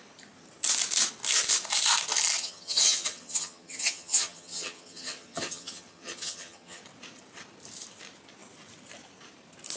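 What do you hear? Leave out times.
Crisp, hollow panipuri (golgappa) shells cracking and crunching, in about five bursts of sharp crackling.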